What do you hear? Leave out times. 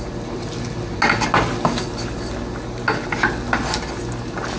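Wooden spatula stirring chicken wings in a pot of boiling adobo liquid (soy sauce and vinegar), with short knocks against the metal pot.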